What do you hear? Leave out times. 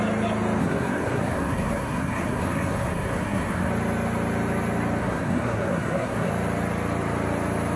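Mercedes-Benz E-Class saloon's engine running hard on a rolling-road dyno.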